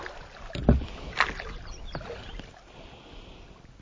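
A hooked peacock bass splashing and thrashing at the surface beside a small fishing boat, with a heavy thump about a second in and a sharp click shortly after.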